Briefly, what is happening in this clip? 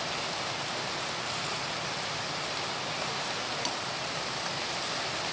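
Malabar spinach (alugbati) leaves sizzling in a hot pan, a steady hiss.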